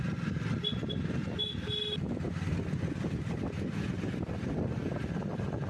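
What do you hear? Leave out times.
Jawa 42 Bobber's single-cylinder engine running steadily, its exhaust giving a fast, even low pulse.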